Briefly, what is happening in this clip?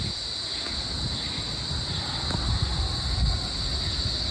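Evening insect chorus, a steady high-pitched drone, over a low rumble with scattered soft thumps.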